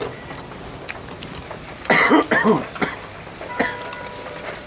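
A man coughing, about three quick coughs in a row about two seconds in.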